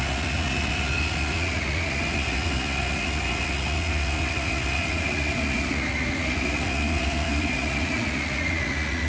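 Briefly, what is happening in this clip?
A steady background motor drone with a low rumble and two faint tones that waver slowly up and down.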